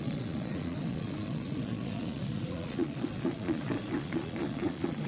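Freshly fried chips being shaken in a plastic bucket. From about halfway in comes a rhythmic run of around eleven shakes, about four a second, over a steady low rumble and hiss.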